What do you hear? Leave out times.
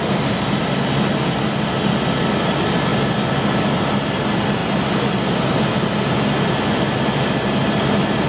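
Helicopter in cruising flight heard from inside the cabin.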